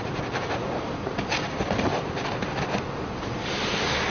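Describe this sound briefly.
A kitten's claws tapping and scraping on a leather sofa as it paws up at a string toy: a few soft knocks.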